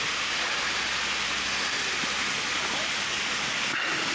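Steady even hiss of outdoor background noise, with a short louder sound about four seconds in.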